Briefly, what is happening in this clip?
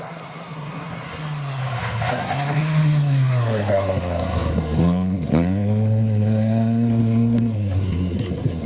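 Rally cars driven hard on a gravel stage, one after another, each engine revving up and dropping back through gear changes, with the hiss of tyres sliding on loose gravel.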